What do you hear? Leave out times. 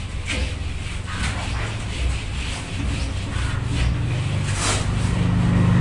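Whiteboard being erased by hand: soft rubbing strokes across the board, with a few sharper swipes.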